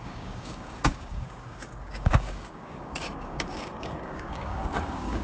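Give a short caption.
Ice tool picks and crampon points striking hard ice during a climb. There are about eight sharp, separate hits at uneven intervals.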